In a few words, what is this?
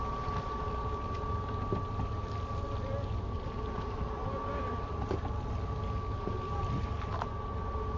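boat engine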